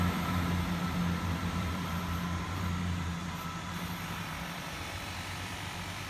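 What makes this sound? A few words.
diesel train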